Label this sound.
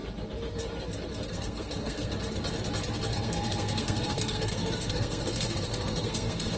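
hub motor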